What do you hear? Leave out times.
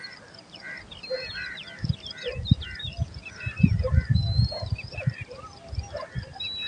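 Birds calling: many short, high chirps and whistles, some sliding briefly in pitch, scattered throughout.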